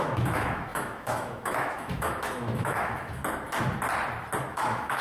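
Table tennis rally of blocks and smashes: the celluloid ball clicking off the paddles and bouncing on the table, about two or three quick hits a second.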